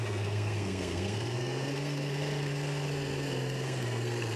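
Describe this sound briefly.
Semi truck's turbocharged diesel engine under full load in a truck pull.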